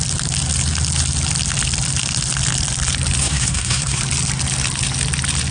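Splash-pad fountain jets spraying and splattering onto wet concrete: a steady watery hiss dotted with small splashes, with a steady low hum underneath.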